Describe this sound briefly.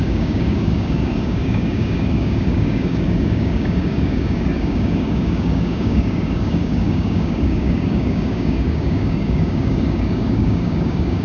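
Steady cabin noise inside a Boeing 757-200 airliner in flight.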